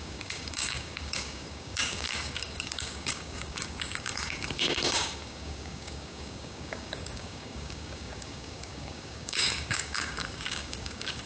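Small plastic containers and caps handled and opened, giving quick clicks and rattles in two bursts, each with a short rustling scrape: the first near the middle, the second near the end.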